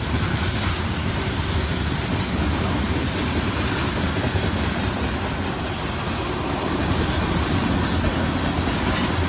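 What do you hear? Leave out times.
A CSX mixed freight train's cars (tank cars, boxcars and covered hoppers) rolling steadily past: a continuous rumble and rattle of steel wheels on the rails.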